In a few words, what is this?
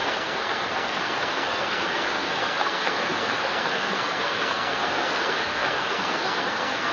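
stream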